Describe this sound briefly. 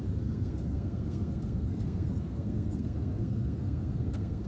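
Steady low rumble of a passenger aircraft in flight, its engines and airflow heard from inside the cabin, with a few faint ticks.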